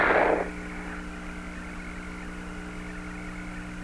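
Steady hum and faint hiss of the Apollo air-to-ground radio downlink with no one speaking. A short burst of static in the first half-second marks the end of a transmission.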